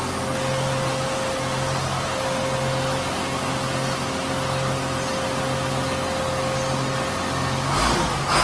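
Diesel engine of a Samsung SE450LC-2 crawler excavator running at a steady idle with an evenly pulsing hum, just after being started for the first time in more than ten years. Near the end a heavier, rougher low rumble comes in.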